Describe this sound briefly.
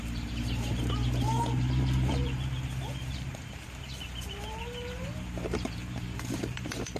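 Chickens clucking in short calls over a steady low hum.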